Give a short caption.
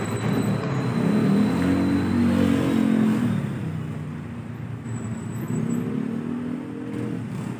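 Street traffic.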